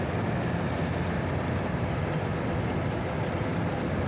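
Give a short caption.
Heavy military truck tractors with low-loader trailers driving past, a steady low diesel engine drone with road noise.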